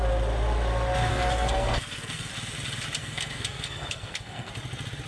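Small motorcycle engine running with the bike on its stand in gear, driving the rear wheel on its freshly repaired hub. A voice is heard over it for the first two seconds, then the sound drops abruptly to the engine's steady fast pulse with light ticking.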